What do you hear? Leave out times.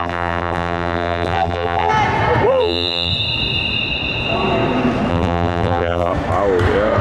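Basketball bouncing on a hardwood gym floor amid overlapping voices of players and spectators, echoing in a large gym.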